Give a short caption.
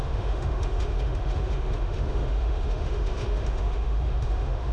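Wind buffeting the microphone of a camera carried on a moving bicycle: a steady, heavy low rumble that does not let up.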